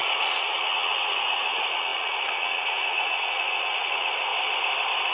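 Steady, even hiss-like running noise of HO-scale F7 model diesel locomotives rolling along the track, with no distinct engine tones.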